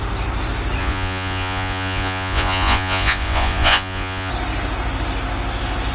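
A quick run of sharp clicks and taps about two and a half to four seconds in, over a steady low hum.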